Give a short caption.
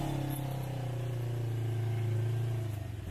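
A small off-highway vehicle's engine runs steadily while it is driven along a dirt trail, its pitch rising and falling a little with the throttle.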